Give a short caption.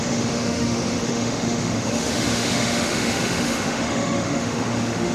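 A 489-series electric train standing at the platform, its onboard equipment running with a steady hum.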